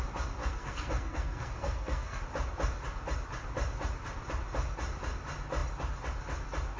Sound effects > Other mechanisms, engines, machines
Động Cơ 7
Engine for big wood saw. Record use iPhone 7 Plus 2025.05.28 15:30
engine, gasoline, motor, piston